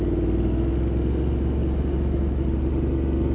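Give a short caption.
Motorcycle engine running while riding.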